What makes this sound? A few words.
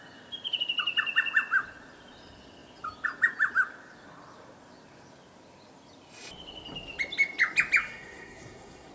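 lesser cuckoo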